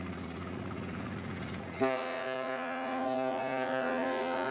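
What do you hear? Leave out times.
Low steady drone from the passing cruise ship Westerdam, with a few short high chirps.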